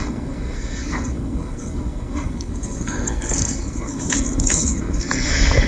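Gloved hands handling hard plastic fishing lures: faint clicks and rustles, over a low steady rumble.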